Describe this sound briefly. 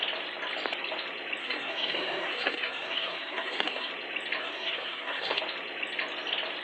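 Steady trickle and splash of running water in an aquarium.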